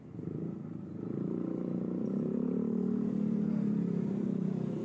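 A motorcycle engine running close by, growing louder to a peak about three to four seconds in and then easing off, like a motorcycle passing.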